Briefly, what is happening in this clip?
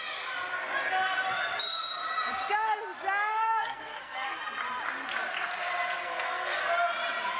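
Gym sounds during a wrestling bout: spectators shouting, and wrestling shoes squeaking and scuffing on the mat, with scattered sharp slaps.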